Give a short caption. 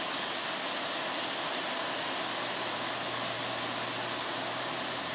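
Heavy downpour: rain pouring steadily onto a flooded yard, a dense, even hiss.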